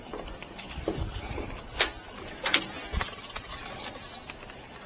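Metal fittings of a refrigerant manifold gauge set and its hoses clicking and clinking as they are handled: a sharp click about two seconds in, then a louder metallic clink with a brief high ringing and a run of light ticks.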